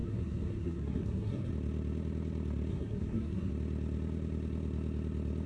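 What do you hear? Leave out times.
Four-cylinder sportbike engine idling steadily. It is running on freshly fitted spark plugs while being checked for a misfire.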